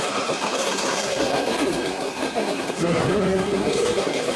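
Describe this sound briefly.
Passenger train running, heard from inside the carriage: a continuous rumble of wheels on the rails.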